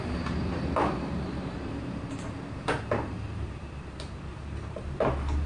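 A few sharp clicks of a computer mouse: one about half a second in, two close together around two and a half seconds in, and one near the end, over a faint low hum.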